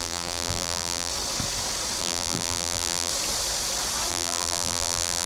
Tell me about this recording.
Cicadas and Stream, Rode NT4+Zoom H4n